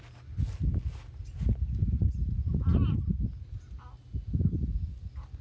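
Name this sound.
bird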